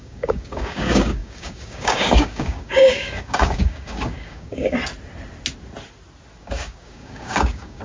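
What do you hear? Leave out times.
Handling noises: scattered knocks and taps with rustling of clothing as a pair of pointed pumps is put on by hand.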